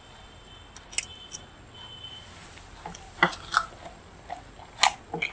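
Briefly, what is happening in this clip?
Chewing and biting on puri and paneer masala.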